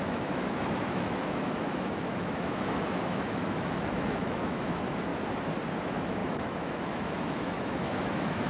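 Ocean surf: a steady rush of waves breaking, with some wind mixed in.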